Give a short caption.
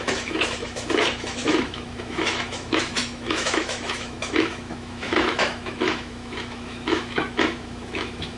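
Metal forks clinking and scraping on ceramic plates as two people eat, in many irregular short taps and clicks.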